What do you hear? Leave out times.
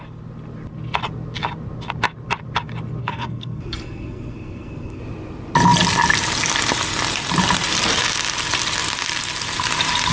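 A run of grocery and kitchen handling sounds. It opens with scattered knocks as packages go into a shopping cart.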